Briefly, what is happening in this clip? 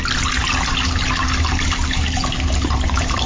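Hands squeezing and kneading glitter slime: wet, sticky squelches and crackles.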